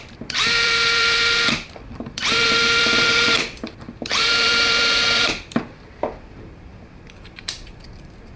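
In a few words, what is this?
cordless drill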